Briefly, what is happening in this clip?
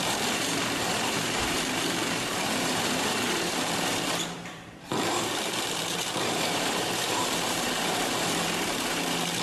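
Sewing machine running as it stitches a seam in fabric, sewing in long stretches with short pauses.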